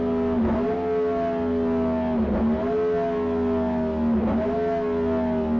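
Yamaha MT-10's 998 cc crossplane inline-four running through a Dominator aftermarket silencer on a dyno, its note falling slowly as road speed drops. Three times, about two seconds apart, the note briefly dips and picks up again, as the bike shifts down through the gears.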